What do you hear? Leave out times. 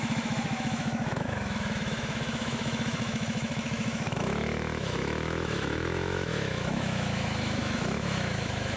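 Pit bike engine running under riding load.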